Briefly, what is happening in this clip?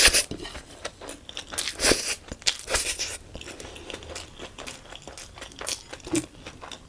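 Eating noodles by hand.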